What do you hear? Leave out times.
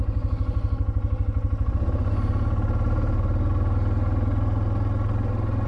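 Polaris Sportsman 570 ATV's single-cylinder engine running as it is ridden.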